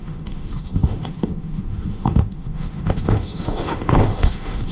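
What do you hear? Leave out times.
A dog chewing a plush squeaky toy.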